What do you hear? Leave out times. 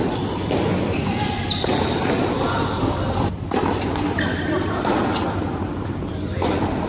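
Indoor tennis rally on a hard court.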